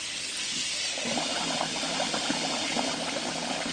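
Kitchen faucet running a steady stream of water into a rice cooker's inner pot of uncooked rice, filling it to rinse the rice before cooking.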